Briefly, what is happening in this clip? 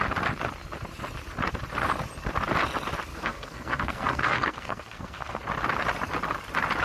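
Wind rushing over the microphone of a moving motorcycle, over a low road and engine rumble, gusting up and down.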